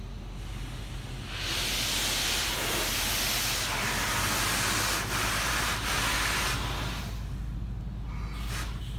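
Washworld High Velocity touchless car wash spraying its spot-free rinse over the car, heard from inside the cabin: a water hiss that swells to a loud spray about one and a half seconds in and eases off again near the end, over a steady low hum.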